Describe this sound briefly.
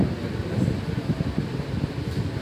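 Low, uneven rumble of moving air buffeting the microphone.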